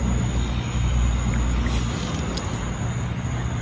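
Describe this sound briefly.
A steady, low engine rumble from an unseen motor.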